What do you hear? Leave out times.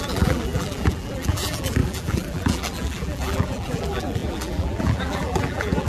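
A basketball dribbled on an asphalt court.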